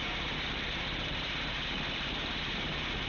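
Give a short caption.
Truck-mounted drill rig driving an air hammer through solid rock for a power pole hole: a loud, steady, unbroken clatter, with the rig's engine running underneath and compressed air blasting rock dust out of the hole.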